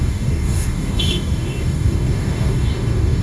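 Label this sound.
bus engine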